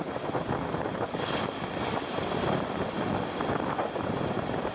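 Surf breaking at the shoreline, with strong wind buffeting the microphone in an uneven, rumbling rush.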